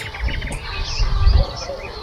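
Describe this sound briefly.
Several small birds chirping and trilling at once, short overlapping calls throughout.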